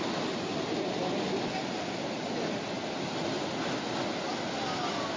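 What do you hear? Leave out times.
Rough monsoon sea surf: heavy waves breaking and washing up the shore in a continuous rush of water. The sound swells as each wave crashes.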